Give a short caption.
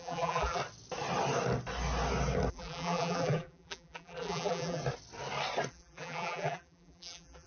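A sheet of very fine P7000 sandpaper being handled and cut with a blade along a steel ruler: irregular scraping, rustling and tearing strokes.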